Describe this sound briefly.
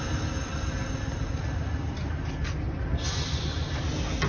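Amtrak Vermonter passenger train standing at the platform: a steady low rumble.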